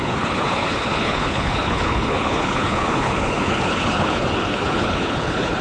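Ocean surf breaking and washing over a rock ledge close by, a steady rush of white water, with wind buffeting the microphone.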